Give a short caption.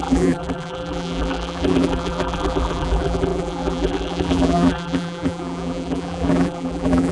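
Enduro dirt bike engine: a few short bursts.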